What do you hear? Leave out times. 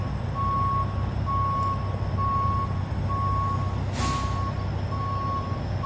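A semi-truck's diesel engine running while it reverses, with its backup alarm beeping steadily.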